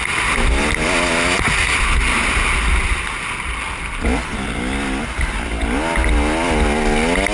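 KTM motocross bike's engine revving up and down as the rider works the throttle around the dirt track, pitch climbing and dropping over and over. Wind rumbles on the helmet microphone throughout, with a couple of sharp knocks early on.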